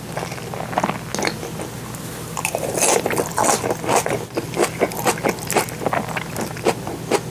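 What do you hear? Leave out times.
Close-miked eating: wet chewing and crisp crunching of seared bonito with shredded raw greens, green onion and rice. There are many short crunches and clicks.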